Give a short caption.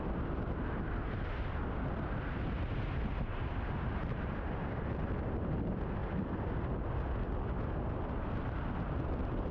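Freefall wind rushing over a skydiving camera's microphone: a loud, steady rush of air with no letup.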